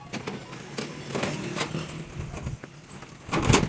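Scattered knocks and clinks from work on a steel rebar mat, with one louder knock a little before the end.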